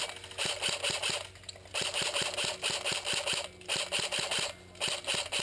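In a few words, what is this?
airsoft gun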